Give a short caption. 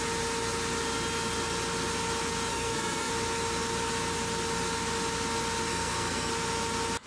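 Steady rushing machine noise with a constant whine, from a dust extractor and a wood lathe running while a turned wooden bowl is hand-sanded with 320-grit paper.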